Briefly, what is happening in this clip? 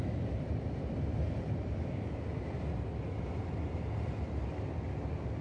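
Coach's engine and tyre rumble heard from inside the passenger cabin, cruising at motorway speed; a steady low noise throughout.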